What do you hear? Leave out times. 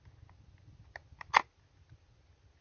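Fingers prying and working at a tight-fitting small black knife tin, giving scattered clicks and scrapes.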